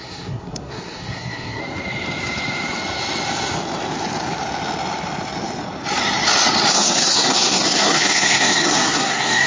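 Traxxas T-Maxx RC monster truck with a Turnigy TrackStar 550 brushless motor driving on dirt. Its motor and drivetrain give a high whine over a rushing tyre noise. The sound builds, gets sharply louder about six seconds in, fades, and cuts off just before the end.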